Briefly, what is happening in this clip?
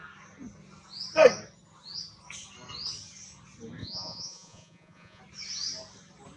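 Forest birds chirping in short, high notes that repeat throughout.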